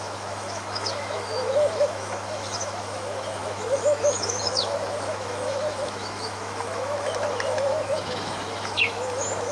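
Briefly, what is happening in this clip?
Wild birds calling: a continuous chorus of short, low, repeated calls, with scattered higher chirps and whistles, over a steady low hum.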